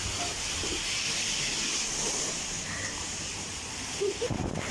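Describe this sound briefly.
Rustling and rubbing of an inflatable dinosaur costume's fabric as the wearer walks, over a steady hiss, with a few dull thumps.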